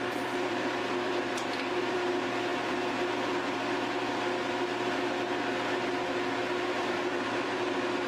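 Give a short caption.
Steady electrical hum with an even hiss from the welding shop, unchanged throughout.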